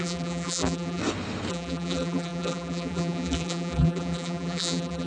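Close-up eating sounds: biting and chewing a potato chip, with a sharp crunch a little under a second in and another near the end, a low thump at about four seconds, and small wet mouth clicks in between.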